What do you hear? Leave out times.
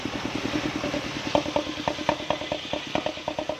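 Engine-driven circular saw bench running steadily while ripping Bayur wood into rafter boards.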